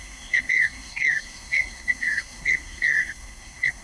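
A bird calling in a run of about nine short, high chirps, several of them sliding down in pitch.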